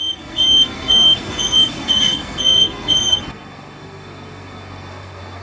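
Suburban electric train's door warning beeper sounding seven short high beeps, about two a second, over the rumble of the train, as the doors are about to close. The beeps stop a little past halfway, leaving the train's steady low hum.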